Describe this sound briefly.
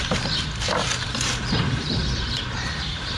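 A few sharp metallic clinks over quiet outdoor background.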